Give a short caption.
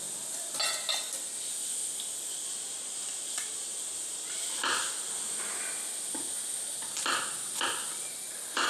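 Kitchen knife cutting potatoes on a cutting board.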